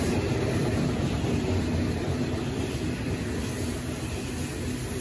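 Coal train's hopper wagons rolling past close by: a steady heavy rumble of steel wheels on rail, gradually easing in level.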